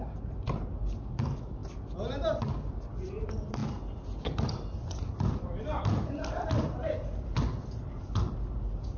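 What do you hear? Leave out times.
A basketball bouncing on a concrete court in irregular dribbles and thuds during play, with players' voices calling out now and then.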